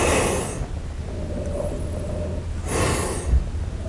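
Two short, faint sniffs through the nose, about three seconds apart, as a man noses whisky from a tasting glass held under his nose.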